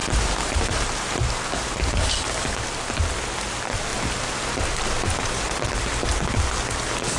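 Rain falling steadily, with many large drops hitting a nearby surface as sharp, irregular taps, several a second, over a constant hiss.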